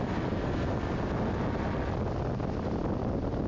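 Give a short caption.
Race truck's engine running hard at racing speed, heard from a hood-mounted camera, with heavy wind buffeting the microphone. The sound is a loud, steady rush.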